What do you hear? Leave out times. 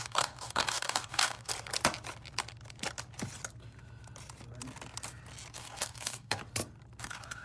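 Clear plastic blister packaging of a Greenlight 1:64 die-cast car being pried open and handled by hand.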